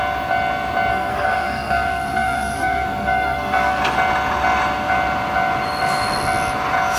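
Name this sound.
train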